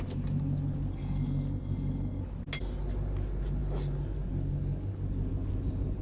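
Charter boat's engine running with a steady low drone, with clothing rubbing and knocking against the body-worn camera; the sharpest knock comes a little under three seconds in.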